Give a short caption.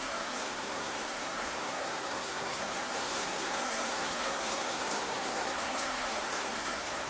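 Heavy rain falling steadily: a dense, even hiss with scattered sharp ticks of individual drops striking a surface.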